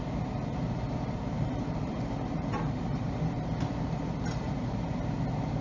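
Battered chicken pieces deep-frying in hot oil in a wok, a steady sizzle as they go back in for a second frying to crisp them, with a few light clicks.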